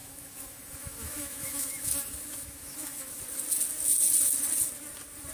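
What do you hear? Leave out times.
Flies buzzing faintly and steadily, drawn to the fried dried fish.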